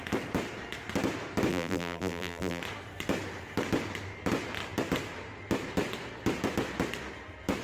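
Fireworks display: aerial shells launching and bursting in a rapid, irregular run of sharp bangs, about three a second.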